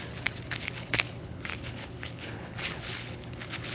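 Plastic wrap being scrunched and pressed by hand onto wet watercolour paint, giving faint, scattered crinkles and crackles.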